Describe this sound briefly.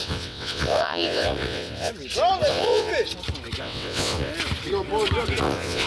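Several people's voices talking and calling out over an outdoor pickup basketball game, with scattered short knocks and thuds from play on the court.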